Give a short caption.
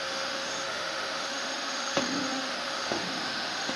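A power tool motor running with a steady high whine.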